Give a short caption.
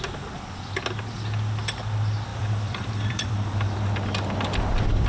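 Scattered light metallic clicks and taps from a wrench and the bolts of the stop block on an Allis-Chalmers CA's power-shift rear wheel rail, as the stop block is taken off.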